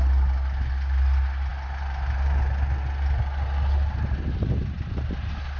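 Police pickup truck's engine idling close by, a steady low hum, with scattered low rustling noises in the last second or two.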